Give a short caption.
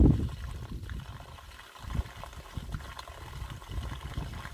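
Water trickling and splashing steadily, with a few sharp knocks and clicks along the way.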